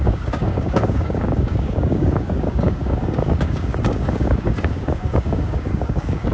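Heavy wind buffeting on the microphone, a loud low rumble, with many irregular sharp clicks and rattles through it.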